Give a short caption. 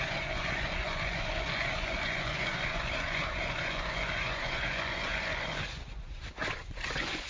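Hand ice auger drilling through lake ice, a steady grinding of the blades cutting.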